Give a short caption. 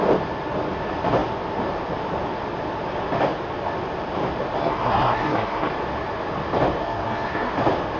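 Meitetsu 3300 series electric train running.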